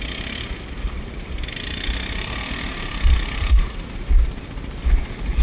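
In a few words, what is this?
footsteps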